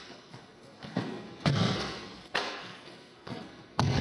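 Judoka landing on a judo mat during a rolling throw: a run of dull thuds about a second apart as feet and bodies hit the mat. The heaviest thud comes a little before halfway.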